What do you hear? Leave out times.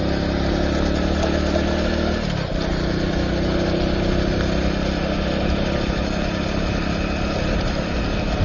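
Motorcycle engine running on a gravel road.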